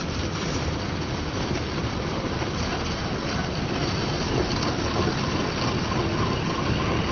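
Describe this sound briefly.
Steady rushing water of a waterfall.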